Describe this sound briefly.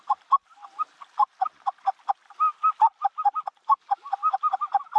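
Geese honking in quick overlapping runs of short calls, pausing briefly now and then.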